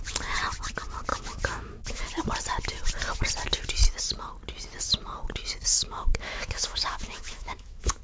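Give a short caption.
Close-miked ASMR whispering, fast and without clear words, mixed with quick hand sounds right at the microphone: fingers fluttering, rubbing and flicking, with many sharp clicks throughout.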